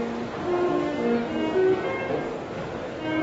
L'Aquila, Conservatorio 'A. Casella' - 2017-05-29 14-Conservatorio
L'Aquila AQ, Italy, 29 May 2017, 17:25